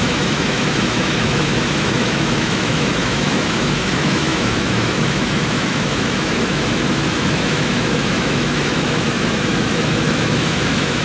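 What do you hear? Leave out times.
Steady, unchanging machinery noise of a PCB recycling line running, with its screw conveyors and elevators switched on.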